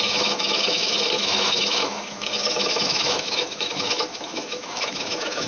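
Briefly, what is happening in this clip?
Bone needle being scraped and sharpened by hand: faint rasping strokes of a small blade shaving the bone, and of the needle point rubbed on an abrasive sheet, coming in short stretches.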